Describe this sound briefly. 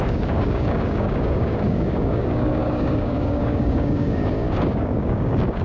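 195cc Yamaha Aerox scooter's single-cylinder engine running at highway cruising speed, with wind noise on the microphone.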